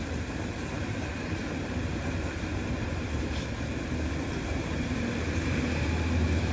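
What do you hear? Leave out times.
Heavy rain falling on a paved street, a steady even hiss.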